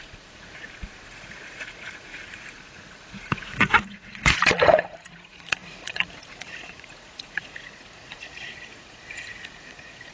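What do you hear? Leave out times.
Water sloshing and gurgling around an action camera held underwater.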